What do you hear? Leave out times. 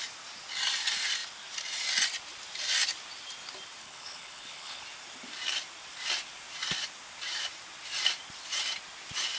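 Short, repeated scraping strokes of an excavation hand tool working the soil around a buried pottery jar.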